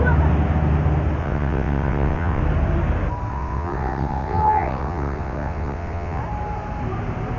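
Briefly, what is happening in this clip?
Outdoor background of people's voices.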